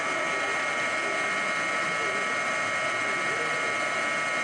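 A steady, even hum of several high held tones over a hiss, with faint distant voices underneath.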